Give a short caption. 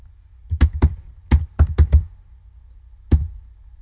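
Computer keyboard typing: about eight keystrokes in short irregular groups of one to three, with pauses between them.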